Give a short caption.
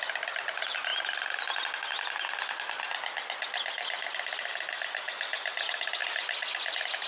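White stork clattering its bill.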